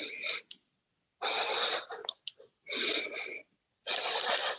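A person breathing hard from exertion during a plank exercise: five loud breaths in a steady rhythm, each lasting under a second.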